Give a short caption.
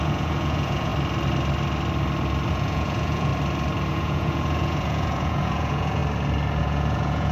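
A traditional wooden boat's inboard engine running steadily, with an even low hum and vibration, heard from on board while the boat is under way.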